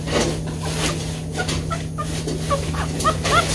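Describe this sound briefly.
Newborn miniature schnauzer puppy making short, high whimpering squeaks while being syringe-fed.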